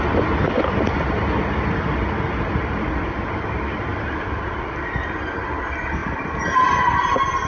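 Class 150 diesel multiple unit pulling away, its diesel rumble fading steadily as it goes. A couple of sharp clicks about half a second in, and a brief wheel squeal near the end.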